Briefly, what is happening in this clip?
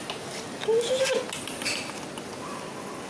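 A young animal's high squeaky cries.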